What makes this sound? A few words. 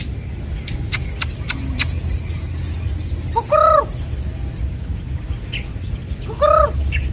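animal call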